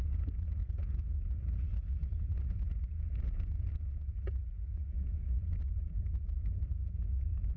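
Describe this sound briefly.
Suzuki Jimny driving over rough ground, heard from inside the cabin: a constant loud low rumble with a steady patter of small ticks and rattles.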